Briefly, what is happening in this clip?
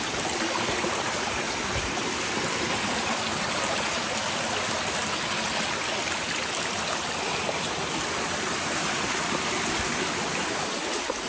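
Shallow rocky creek running over stones, a steady rush and trickle of water.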